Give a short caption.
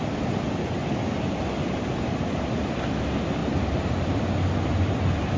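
Loud, steady rush of whitewater rapids: river water churning over rocks.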